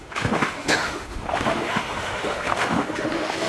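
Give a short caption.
Boots sloshing and splashing through a shallow creek and its mud.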